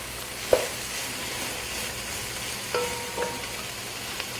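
Chopped onions frying in hot oil with a steady sizzle while a spoon stirs them in the pan. A sharp knock sounds just over half a second in, and two short ringing clinks of the spoon against the pan come about three and three and a half seconds in.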